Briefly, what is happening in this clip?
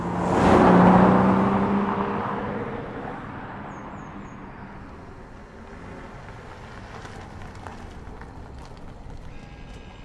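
BMW M340i's turbocharged straight-six petrol engine and tyres driving past.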